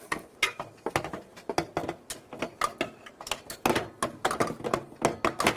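Aluminium scaffold platform being set onto a rung, with many irregular knocks and rattles as its frame and hooks strike the aluminium tubes.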